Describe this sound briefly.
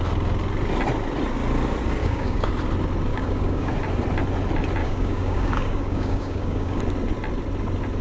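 KTM 390 Adventure's single-cylinder engine running at low road speed, heard from the rider's seat as a steady low hum mixed with wind and road noise, with scattered small clicks and knocks from the rough surface.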